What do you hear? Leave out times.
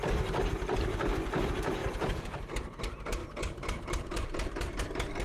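Vintage tractor engine running with a fast, even chug.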